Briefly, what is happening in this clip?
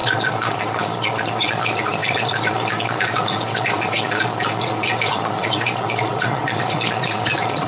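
Aquarium filter outflow pouring into shallow tank water, a steady trickle of many small splashes and drips over a constant low motor hum.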